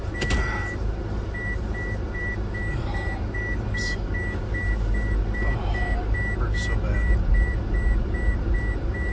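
Car's seatbelt reminder chime: a high beep held briefly, then a long run of evenly spaced short beeps, a little over two a second. Under it is the steady low rumble of the car driving, heard from inside the cabin.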